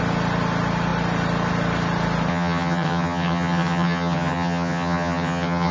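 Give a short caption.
Small petrol engine running steadily under load, driving a fish-feed pellet machine that is extruding pellets from a dry fish meal and rice bran mix.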